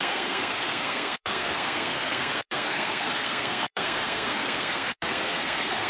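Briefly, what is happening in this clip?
Rushing water of a rainforest stream tumbling over rocks.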